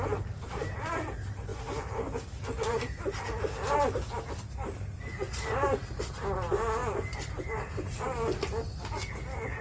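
Four-day-old Labrador puppies squeaking and whining in short rising-and-falling cries, several a second and overlapping, as they compete to suckle from their mother.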